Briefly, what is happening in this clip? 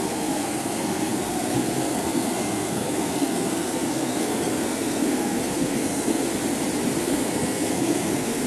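Swollen mountain river in spate after heavy rain, its muddy water rushing over a stony bed with a steady, unbroken sound.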